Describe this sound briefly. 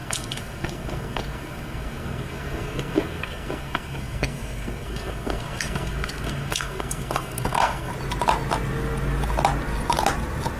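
Close-miked crunchy chewing and biting of fried food. Scattered sharp crunches come first.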